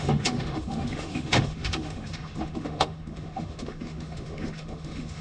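Water pouring and glugging out of a large plastic water bottle into a container, with a few sharp knocks of plastic. A steady low hum runs underneath.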